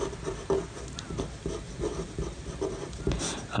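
Pen writing on paper, faint irregular scratching strokes as a short word is written out by hand.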